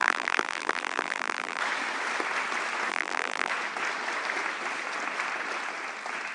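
Applause: many hands clapping in a dense, steady patter.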